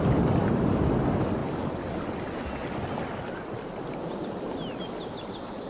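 Steady rushing outdoor noise, loudest in the first second or so, with a few quick high chirps about five seconds in.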